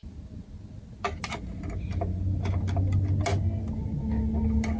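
Small disc being pushed by hand into the loading slot of a Sony MDS-SD1 MiniDisc deck: scattered plastic clicks and taps, the sharpest about three and a half seconds in, over a steady low hum.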